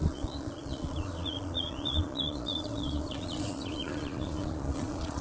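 High chirping of small birds: a quick run of short, wavering notes that lasts about three seconds, over a faint steady hum.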